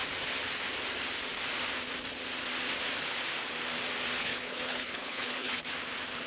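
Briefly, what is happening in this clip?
Dirt bike engine running at a fairly steady pace while riding, its note shifting a few times with the throttle. Loud wind rush over the helmet-mounted microphone is heard through it.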